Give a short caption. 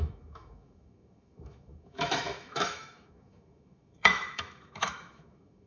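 Kitchen handling sounds: a lid-mounted spreading knife and its jar lid being handled on a countertop, giving a series of separate knocks, clatters and sharp clicks.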